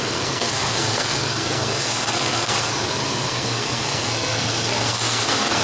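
Footsteps in dry fallen oak leaves, a few irregular rustling steps with pauses between them.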